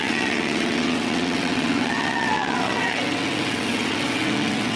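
Custom chopper motorcycle's engine running steadily, loud.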